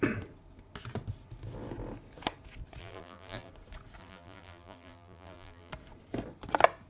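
A stack of Topps Premier League Platinum trading cards being handled, cards sliding and flicking against each other as they are moved one at a time from front to back of the stack. The result is a run of light, irregular clicks and rustles, with a few louder clicks near the end.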